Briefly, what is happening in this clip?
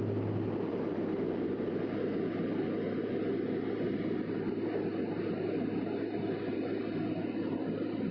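Airliner cabin noise in flight: the steady, loud rush of the jet engines and airflow heard from a window seat.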